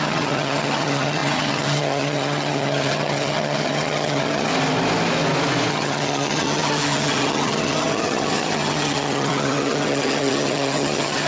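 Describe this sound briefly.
Engines of several dirt-track limited modified race cars running hard together during a race. Their pitches shift up and down as the cars lap the oval.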